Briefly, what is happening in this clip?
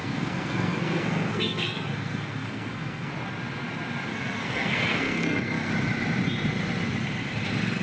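Road traffic passing: a steady wash of car and motorbike noise, with a few short clicks.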